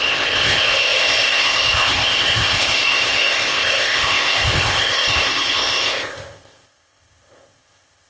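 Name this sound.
hand mixer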